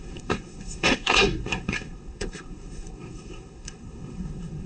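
Light metal-on-metal clicks and ticks from hands working a timing-style oil pump drive chain against a steel rule, with one louder clatter about a second in.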